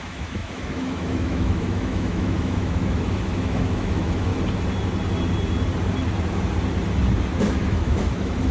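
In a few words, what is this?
machine hum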